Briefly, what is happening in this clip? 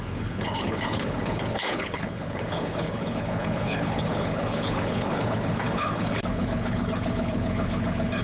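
Trawler engine and net-hauling deck machinery running with a steady low drone, with a few sharp clanks now and then.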